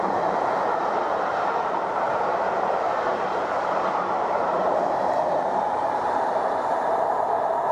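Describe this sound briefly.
A train passing on the line.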